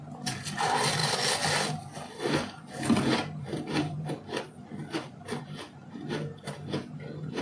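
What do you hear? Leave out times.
Close-up crunching of frosty shaved ice being chewed, a rapid, irregular run of crisp crackles.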